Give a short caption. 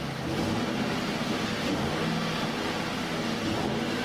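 2011 GMC Sierra pickup's engine starting and running through its stock factory exhaust, heard at the tailpipe.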